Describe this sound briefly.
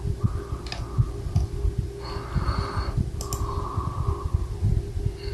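Scattered soft clicks of a computer mouse while browsing, over a steady low hum and a low rumble.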